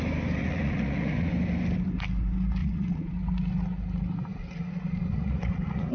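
Volkswagen Golf R's turbocharged four-cylinder engine running at a steady idle, with a few faint clicks in the middle, then revving up with a rising engine note near the end as the car pulls away.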